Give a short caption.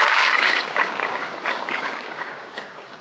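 Audience applauding.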